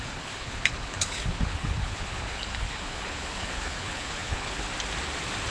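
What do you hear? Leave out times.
Metal spoons clicking against plates as two people eat, over a steady low wind rumble on the microphone.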